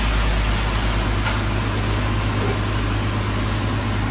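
An engine running steadily at an even speed: a constant low drone under a steady hiss.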